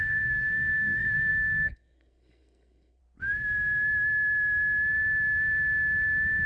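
A person whistling one steady, even note into the microphone of a CB radio transmitting in SSB, twice: a note of about two seconds, a pause of about a second and a half, then a longer note of nearly four seconds, each beginning with a short upward slide. The whistle drives the single-sideband transmission, pushing the radio's current draw toward 5.5 amps.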